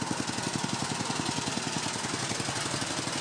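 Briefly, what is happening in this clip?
Old Gravely walk-behind tractor's engine running steadily under load, with a sickle bar mower on the front, its firing strokes fast and even.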